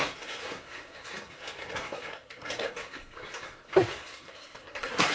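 Someone coming in and handling a canvas tote bag: irregular rustling and shuffling, with a sharp thump about four seconds in and a louder run of rustling near the end.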